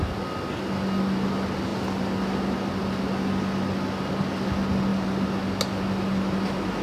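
Steady mechanical hum with a constant low drone and airy noise, growing a little stronger about half a second in, with one sharp click about five and a half seconds in.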